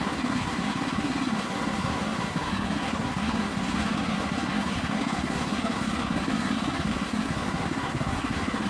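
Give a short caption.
Gas engine of a Woodland Mills HM130 MAX portable band sawmill running steadily while the band blade saws through a log.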